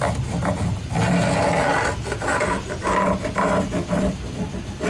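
Scraping and rubbing on a wooden board as a pencil is drawn along a steel rule and the rule is slid across the wood to mark out an axe handle. There is one long stroke about a second in, then several shorter strokes.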